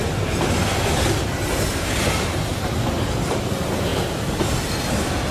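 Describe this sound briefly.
Hopper wagons of a long Babaranjang coal train rolling past, with a steady, unbroken noise of steel wheels running over the rails.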